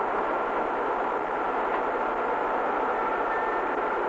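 A dense wall of amplified rock-band noise and feedback, steady and unbroken, with a few high feedback tones held over the din.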